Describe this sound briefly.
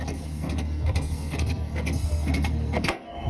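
A machine running with a steady low hum.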